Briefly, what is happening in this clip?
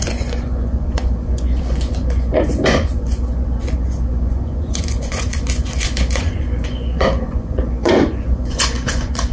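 Foil Pokémon booster pack wrapper being crinkled and torn open in irregular bursts of crackling.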